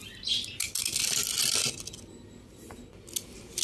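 Crisp fried appadalu (papads) being broken and crumbled by hand on a steel plate: a run of crackling crunches in the first two seconds, then a couple of small snaps near the end.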